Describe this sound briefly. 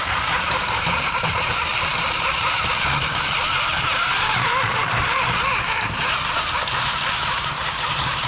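Small electric gear motors and rubber tracks of a tracked line-following robot running steadily as it drives along.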